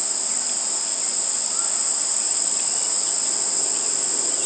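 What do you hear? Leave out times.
Steady high-pitched chorus of crickets trilling without a break, with a faint low hum of honeybees working at the hive entrance underneath.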